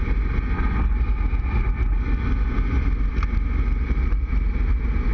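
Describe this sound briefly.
Cobra roadster cruising at a steady speed, its engine running evenly under a strong low rumble of wind buffeting the open car.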